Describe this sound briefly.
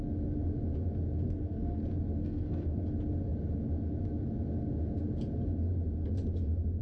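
Cab-ride rumble of a train hauled by an NSB EL18 electric locomotive running steadily on the track.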